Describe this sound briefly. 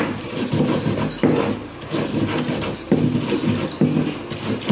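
A hand-held grinding stone rubbed back and forth over a board, crushing whole dried red chillies and garlic into a chutney paste: continuous rough scraping with a sharp knock now and then.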